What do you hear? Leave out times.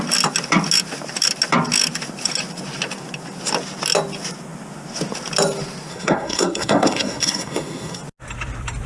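Hand tools working on metal fasteners under a car around the gearbox and driveshaft: irregular clicks, clinks and knocks.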